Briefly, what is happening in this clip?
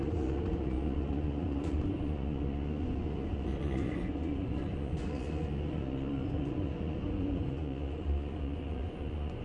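NefAZ-5299 city bus in motion, heard from inside: a steady low engine and road rumble.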